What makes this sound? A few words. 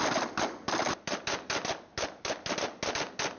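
rifle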